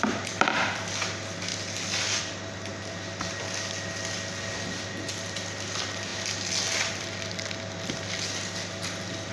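Thin plastic sheet rustling and crinkling as it is handled and spread over trays of dough, with a few louder crinkles, over a steady background hum.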